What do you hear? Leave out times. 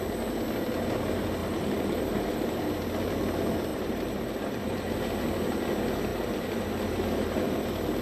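Stephan UMSK 24 vertical cutter-mixer running steadily, its blades chopping and mixing surimi fish paste in the stainless steel bowl.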